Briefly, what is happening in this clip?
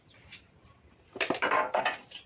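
Dry soil being handled in a plastic tub: scattered crackles and a few sharp knocks.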